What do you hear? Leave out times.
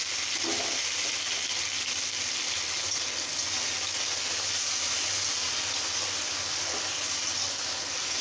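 Chopped tomatoes sizzling in hot oil with browned onion, cumin and dried red chillies in a steel kadhai: a steady frying hiss, with a few clicks and scrapes of a metal spatula stirring against the pan.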